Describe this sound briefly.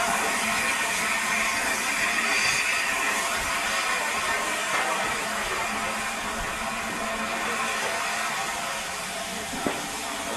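Mk1 passenger coaches rolling past with a steady rumble.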